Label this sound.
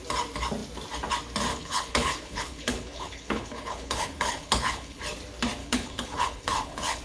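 spoon stirring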